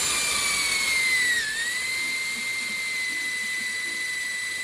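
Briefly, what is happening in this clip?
Electric drill spinning a countersink bit into a pre-drilled hole in thin aluminum door track.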